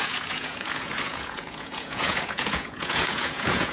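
A thin clear plastic garment bag crinkling and rustling in the hands as a clothing item is unwrapped, with irregular crackles throughout.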